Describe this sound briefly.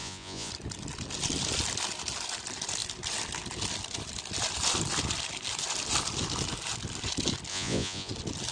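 Plastic bag crinkling and rustling over a bare hand as it scoops a milky rice-flour batter from a plastic tub and works it into dry rice flour in a plastic basin, with some liquid sloshing and pouring.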